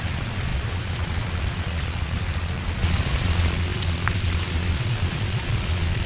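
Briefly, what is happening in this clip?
Steady rain falling.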